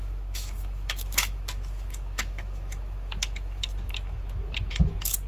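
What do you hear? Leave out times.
Scattered small clicks and knocks of hard plastic as a floodlight camera fixture is handled and fitted by hand.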